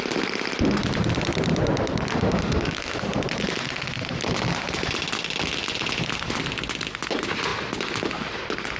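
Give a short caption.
Sustained battle-reenactment gunfire: rifles and machine guns firing blanks in a dense, continuous crackle of overlapping shots, with bursts of rapid fire.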